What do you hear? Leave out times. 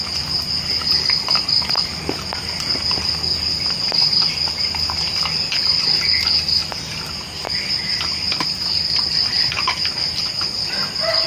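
A rooster crows a few times.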